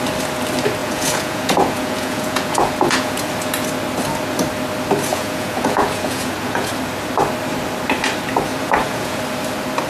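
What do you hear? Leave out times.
Wooden spoon stirring thick peanut sauce in a stainless steel saucepan: faint.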